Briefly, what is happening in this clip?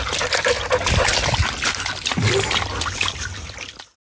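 Golden retriever moving through a shallow trickle of water on leaf-covered ground: splashing, scuffing and rustling under its paws over trickling water.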